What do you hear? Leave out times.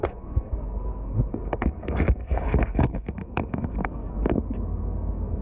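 Steady low rumble of a car heard from inside the cabin.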